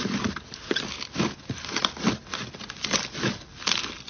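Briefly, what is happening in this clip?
Hands squishing, stretching and kneading slime: a dense, irregular run of sticky pops, crackles and clicks, stopping briefly a few times between clips.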